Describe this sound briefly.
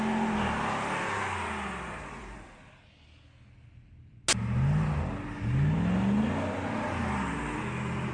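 Pickup engine revving hard in two long bursts, rising and falling in pitch, over a steady hiss of tires spinning on ice while it strains to tow a stuck truck; it has no traction.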